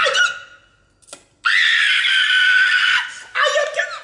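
A woman screams: one long, high-pitched scream of about a second and a half, starting a little over one and a half seconds in, after a short exclamation at the start. It is a reaction to tasting the pepper soup.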